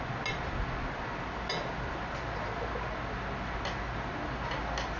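A metal fork clinking against a ceramic plate: two sharp clicks about a second apart, then two fainter ticks near the end, over a steady low hiss.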